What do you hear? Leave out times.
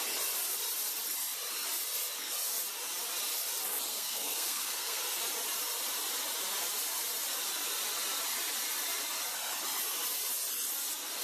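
Abrasive belt grinder running with a steel knife blade pressed against the belt: a steady hiss of metal being ground.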